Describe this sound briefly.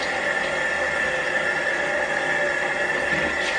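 Bathroom tap running steadily into the sink as she washes her face, with a few faint splashes.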